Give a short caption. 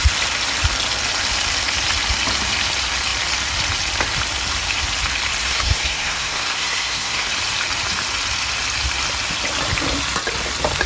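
Sliced beef sizzling steadily as it fries in a metal wok.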